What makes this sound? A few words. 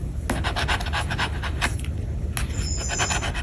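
scratch-off ticket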